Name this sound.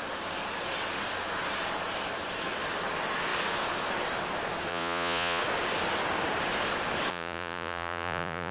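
jet airliner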